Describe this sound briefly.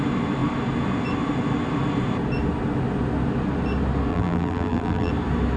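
25 kW induction heater running steadily while heating a crucible load of rivets: a constant hum and whine from the machine.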